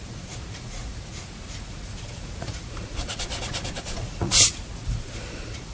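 Pencil scratching on sketchbook paper: light strokes, then a quick run of rapid back-and-forth strokes about two and a half seconds in, ending in one louder scratch.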